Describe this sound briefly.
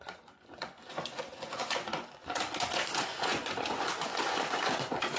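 Plastic toy packaging crinkling and crackling as it is handled and pulled open: dense, irregular rapid clicks in long stretches, with a couple of brief pauses.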